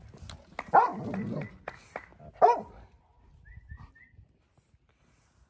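A dog barking twice, about a second in and again near the three-second mark.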